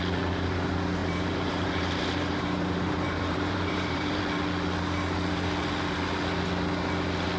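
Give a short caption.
Diesel-hauled passenger train crawling across a steel girder bridge: a steady low diesel drone with an even hum that holds level throughout.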